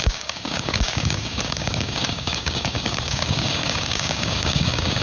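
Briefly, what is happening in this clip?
Ground fountain firework spraying sparks with a continuous hiss and dense crackling.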